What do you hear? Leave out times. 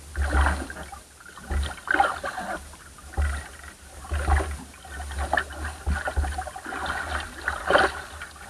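Water splashing and rushing against the hull of a small wooden sailing dinghy moving through chop, with wind buffeting the bow-mounted camera's microphone in irregular gusts.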